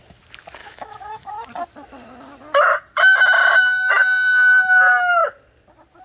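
Chickens clucking softly as they feed, then a rooster crows once, loudly, about two and a half seconds in: a short opening burst followed by a long held final note of over two seconds that cuts off sharply.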